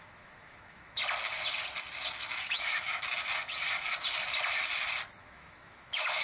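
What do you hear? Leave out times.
Power Action Pikachu plush toy playing its built-in sound clips in three bursts.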